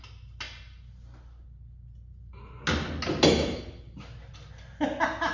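Wrench working at a seized brake caliper bolt on a Subaru: a small click about half a second in, then a loud metal clunk and clatter about two and a half seconds in, and more knocking near the end.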